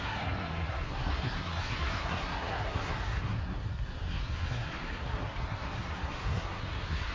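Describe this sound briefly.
Small surf breaking and washing up a sandy beach, with wind rumbling on the microphone.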